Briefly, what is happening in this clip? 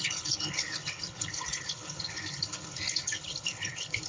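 Water pouring in a thin stream into a metal pressure cooker, splashing over pieces of raw beef and whole spices.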